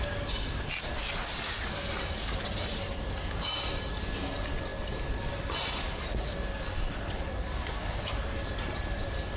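A cow moving about on tiled pavement: scattered hoof knocks and brief rustling noises over a faint steady hum.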